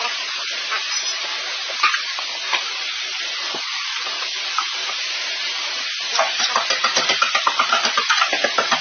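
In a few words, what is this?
hammer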